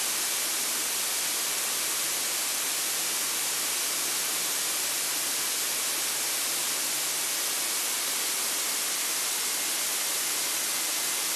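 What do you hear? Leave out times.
Steady hiss of a light aircraft's intercom audio feed while the plane taxis.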